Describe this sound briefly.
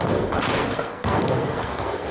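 Skateboard riding back and forth on a wooden mini ramp: a steady rumble of wheels on plywood.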